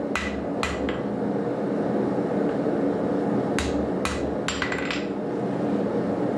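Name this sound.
hammer on anvil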